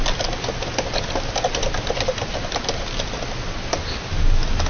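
Computer keyboard typing: a quick, irregular run of keystroke clicks as a short phrase is typed.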